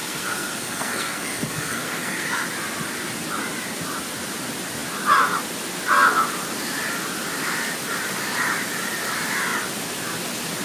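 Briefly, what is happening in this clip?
Crows cawing.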